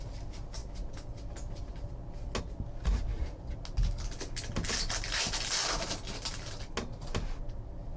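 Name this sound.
foil wrapper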